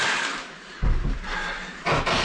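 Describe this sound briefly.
Clear plastic wrapping rustling and crinkling as it is pulled off.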